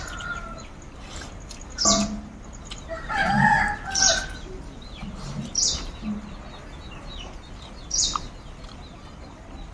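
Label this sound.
chicken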